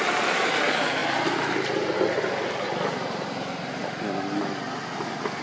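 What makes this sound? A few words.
ambient noise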